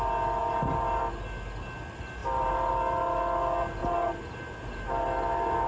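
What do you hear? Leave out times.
Horn of an approaching Siemens SC-44 Charger passenger locomotive, sounding four blasts.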